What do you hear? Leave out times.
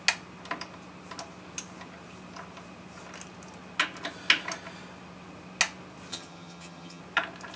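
Irregular metallic clicks and taps of hand tools and bolts being fitted and tightened on an engine, over a faint steady hum.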